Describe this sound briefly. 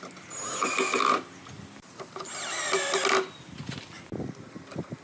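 Pneumatic F30 brad nailer firing nails into pine boards.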